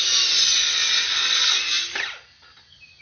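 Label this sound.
power tool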